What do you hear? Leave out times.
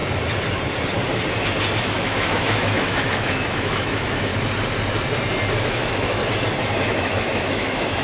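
Double-stack intermodal freight train rolling past, a steady loud rumble of well cars and their wheels running over the rails.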